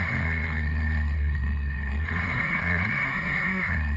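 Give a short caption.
SYM Quadlander 300 ATV's single-cylinder engine running under way, heard from on board over steady wind and road noise.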